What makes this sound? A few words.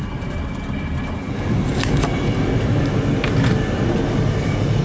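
train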